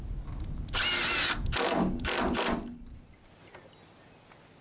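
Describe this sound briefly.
Cordless drill driving a screw into a rough-sawn wooden board: a few short clicks.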